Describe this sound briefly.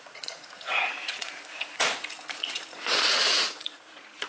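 A person drinking from a ceramic mug: breathy sips and exhales.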